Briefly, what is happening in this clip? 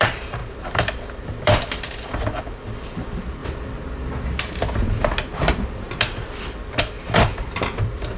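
Plastic snap-fit clips of an HP Notebook 15-ba014nr's bottom case clicking loose as the cover is worked free and lifted off, with irregular handling knocks in between.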